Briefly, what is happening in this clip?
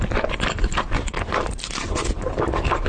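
Close-miked, loud slurping and chewing of jjajangmyeon (black-bean-sauce noodles), with a dense run of wet sucking and smacking mouth sounds.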